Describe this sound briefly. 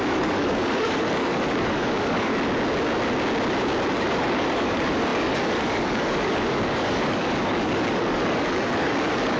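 Double-stack container train cars rolling past close by: loud, steady noise of steel wheels on rail.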